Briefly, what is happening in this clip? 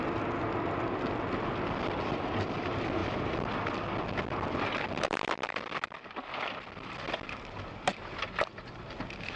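Road and wind noise inside a car driving on a snowy, slushy road.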